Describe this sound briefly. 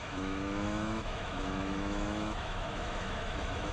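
Honda CR250R two-stroke single-cylinder dirt bike accelerating up through the gears.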